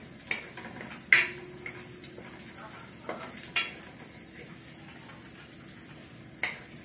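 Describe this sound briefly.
Oil sizzling steadily in a wok as food fries.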